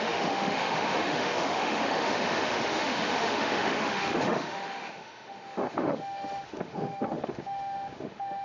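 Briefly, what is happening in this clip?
Coaches of the Sealdah Duronto Express passing at speed: a loud, steady rush of wheels on rails.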